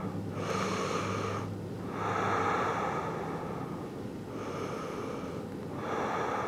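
A woman breathing slowly and softly while resting face down, with four long breaths heard about a second apart.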